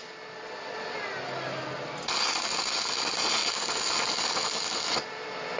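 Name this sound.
power tool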